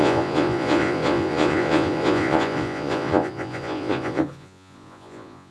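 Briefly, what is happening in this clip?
Janome Continental M7 Professional sewing machine stitching a seam through layered fabric.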